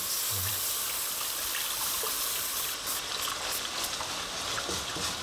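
Beef stock gushing from a plastic tub into a hot pan of flour mixture, hissing as it hits. From about two and a half seconds in, a wire whisk clicks against the pan as it stirs.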